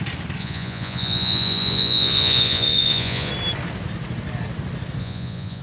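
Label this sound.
motorcycle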